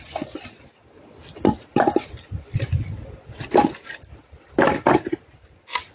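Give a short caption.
Splitting axe chopping upright birch rounds: a series of sharp, irregularly spaced knocks of the blade into wood.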